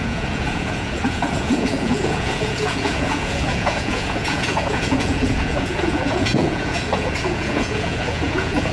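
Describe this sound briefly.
Passenger coach of an express train running fast over jointed track, heard from its open door or window.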